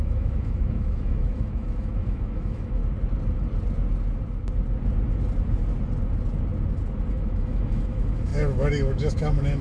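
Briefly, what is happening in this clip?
Steady road and engine noise heard from inside a car cruising at highway speed, a continuous low rumble.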